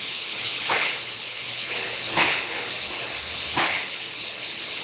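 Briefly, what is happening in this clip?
DC TIG welding arc on 16 mm stainless steel plate, from a KorWeld 350 A TIG welder.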